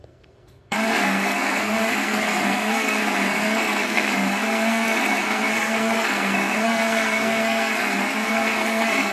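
Electric mixer grinder switched on about half a second in and running steadily for about eight seconds, grinding appam batter, then cut off suddenly near the end.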